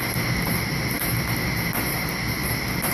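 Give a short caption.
Crickets trilling steadily in the night.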